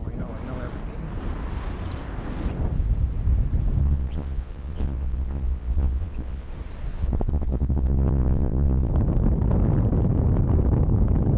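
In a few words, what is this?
wind noise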